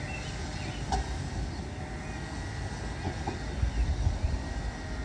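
Renfe regional passenger train rolling slowly away toward its station stop, heard from a distance as a faint steady hum over a low rumble. One short click about a second in.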